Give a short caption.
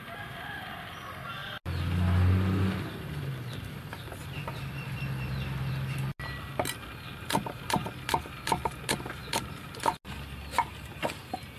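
Cleavers chopping fresh red chilies on round wooden chopping blocks.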